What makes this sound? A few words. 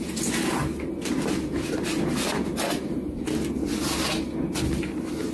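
highchair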